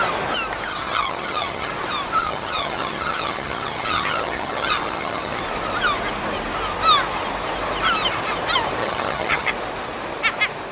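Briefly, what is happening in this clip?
A flock of waterbirds calling.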